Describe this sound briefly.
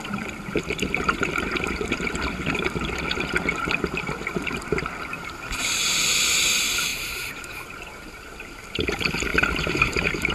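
Scuba diver breathing through a regulator, heard underwater through the camera housing.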